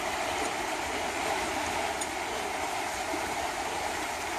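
Steady outdoor background hiss with no distinct event, like the sound of running water or wind.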